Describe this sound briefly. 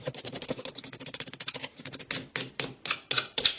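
Small steel scraper scraping old finish off the wooden body of an antique hand plane in runs of rapid short strokes, with pauses between runs.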